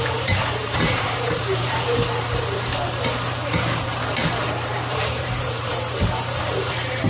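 Chicken, carrots and onion sizzling with oyster sauce in a nonstick frying pan while a slotted spatula stirs them, its edge scraping and clicking against the pan now and then, with the sharpest knock right at the start.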